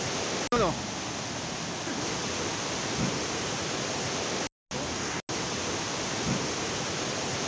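Steady, loud rushing of a waterfall and the river below it, swollen by the rainy season. A short voice cuts in about half a second in, and the sound drops out completely twice, briefly, a little past the middle.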